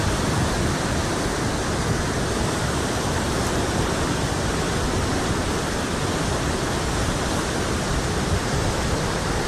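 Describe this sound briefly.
Flash-flood torrent of muddy water rushing past: a loud, steady roar of turbulent water.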